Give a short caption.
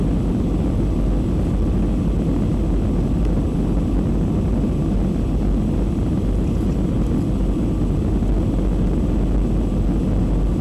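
Steady low drone of an airliner's engines and rushing air, heard from inside the passenger cabin during the descent to land.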